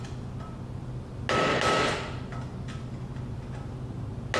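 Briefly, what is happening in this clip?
Hammer striking metal at a car's front wheel hub: two pairs of sharp, ringing blows.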